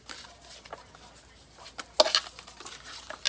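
Paper index cards and folded paper slips rustling and clicking as they are handled and unfolded, in short irregular bursts, the loudest a little after one and a half seconds in.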